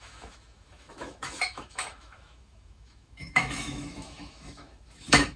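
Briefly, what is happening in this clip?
Metal clinks and knocks as a Spax adjustable damper is slid into a Lotus Elan +2 Chapman strut tube and its top parts are handled.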